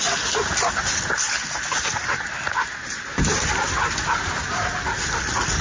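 Dogs playing in a paddock, with scattered soft scuffs and clicks and a dull thump about three and a half seconds in.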